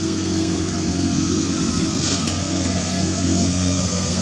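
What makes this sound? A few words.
machine hum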